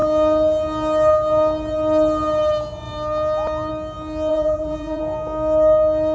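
Electric power unit of a remote-control SU-30 model jet in flight, giving a loud, steady, siren-like whine that holds nearly one pitch.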